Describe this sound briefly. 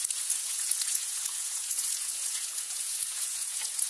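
Chopped onions sizzling steadily in hot oil in a frying pan while being stirred with a wooden spatula, with occasional light clicks of the spatula against the pan. The onions are nearly done.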